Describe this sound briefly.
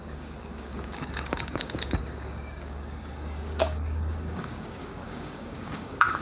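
Irregular metallic clinks and taps from small stainless-steel tumblers being handled as frozen kulfi is worked out of them and laid on a plastic plate.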